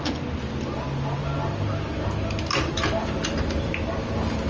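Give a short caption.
Small, sharp plastic clicks and taps from the parts and joints of a Takara Masterpiece MP-25 Tracks transforming figure being handled and repositioned, about half a dozen scattered hits over a low steady hum.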